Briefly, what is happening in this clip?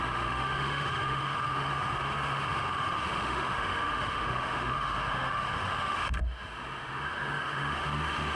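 Snowmobile engine running steadily while riding.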